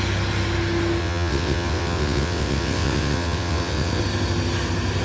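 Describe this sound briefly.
Heavy diesel machinery running steadily: the engine of a Komatsu PC1250 hydraulic excavator working under load while loading a Komatsu HD785 mining dump truck. It is a loud, constant low drone with a fainter higher tone that wavers.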